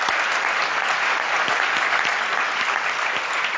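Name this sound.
applause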